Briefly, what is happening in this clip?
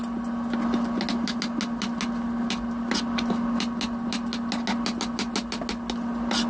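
Chef's knife dicing a soft avocado on a plastic cutting board.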